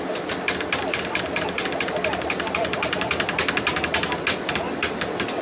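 Ratcheting screwdriver clicking as it is turned, a quick even run of small sharp clicks, about five a second, during screw work on a laptop.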